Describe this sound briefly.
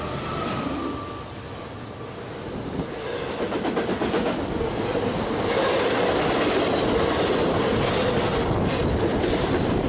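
Norfolk Southern EMD SD70ACe diesel locomotive sounding its horn in the grade-crossing pattern, long, long, short, long, over the low rumble of its engine. The last blast drops in pitch as the locomotive passes.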